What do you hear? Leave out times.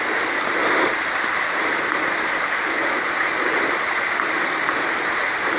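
Steady rushing outdoor ambience.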